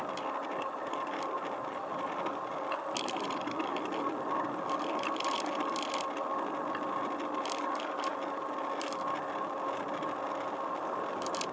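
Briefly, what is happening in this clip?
Bicycle rolling along a paved street: a steady hum of tyres and drivetrain with a faint constant whine, and short rattles now and then.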